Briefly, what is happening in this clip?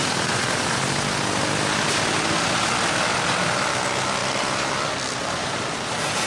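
Road traffic moving off close by: a line of motorcycles and trucks accelerating and driving past, a continuous mix of engines.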